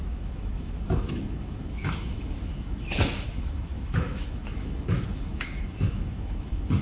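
Light knocks and clicks, about one a second, from handling heavy fire extinguishers hung on a bonded silicone tube O-ring loop, the loudest about halfway through, over a steady low factory hum.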